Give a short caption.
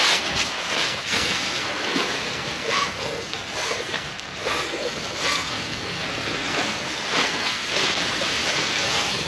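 Wind buffeting the microphone over the wash of the sea, with rustling of spinnaker cloth and lines as the asymmetrical spinnaker is hoisted and pulled out of its sock.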